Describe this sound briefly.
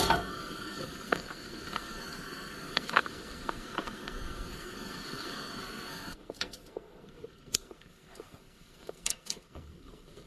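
Plastic packets of instant spicy noodles crinkling and tearing as they are opened and emptied into the tray, with a metal pot clanking as hot water is poured from it. After a sudden cut, a handful of sharp clicks from a lighter held at a charcoal chimney starter.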